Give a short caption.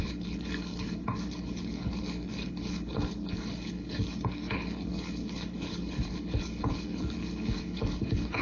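A wooden spoon stirring and mashing a thick sardine-and-mayonnaise mixture in a glass bowl, with scattered taps and clicks of the spoon against the glass.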